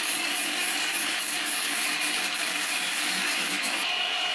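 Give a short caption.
Handheld rotary buffing tool running steadily against tyre rubber.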